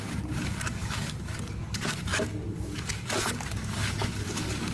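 Gerbils rustling and crinkling in shredded-paper bedding, with a few short sharp clicks about two seconds in and again a second or so later, over a steady low hum.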